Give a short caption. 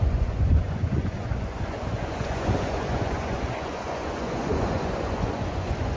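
Gentle ocean surf washing onto a sandy beach, with wind rumbling on the microphone.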